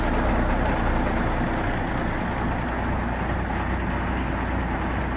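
Steyr 19.372 4x4 tipper truck's diesel engine idling steadily, a low even rumble that eases slightly over the first couple of seconds.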